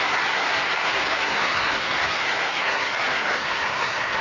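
A hall audience applauding, a dense patter of many hands clapping that gradually fades toward the end.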